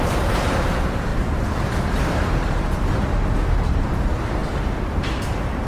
Weesperstraat, Amsterdam, Netherlands - Small Tunnel for bikers and pedestrians near subway entrance
Binaural format with two DPA 4061. Distant buzz coming from overhead traffic and metro tube below. Passing bikers and pedestrians. reflective space.